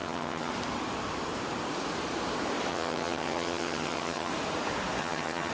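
Steady outdoor rushing noise with a thin, high, steady whine above it.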